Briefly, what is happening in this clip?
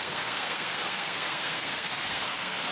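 Heavy rain falling steadily in a thunderstorm, a dense even hiss.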